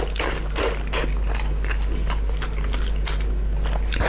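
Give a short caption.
Close-miked eating of salt-baked chicken legs: meat being torn apart by gloved hands over crinkling aluminium foil, with bites and chewing heard as many irregular small clicks and crackles. A steady low hum runs underneath.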